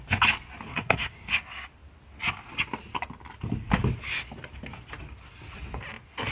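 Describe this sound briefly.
A pet behind a flimsy closet door pawing and pushing at it, the door scuffing and knocking in short irregular bursts.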